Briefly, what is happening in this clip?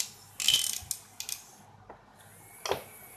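Metal parts of a disassembled motorcycle electric disc horn being handled and fitted together by hand: a run of irregular clicks, scrapes and rattles of the steel housing, diaphragm and bracket.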